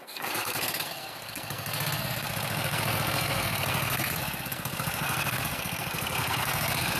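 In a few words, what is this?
motorcycle engine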